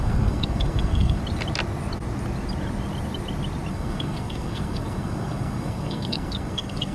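Night-time outdoor ambience: a steady low rumble under faint, scattered high chirps, with one sharp click about two seconds in.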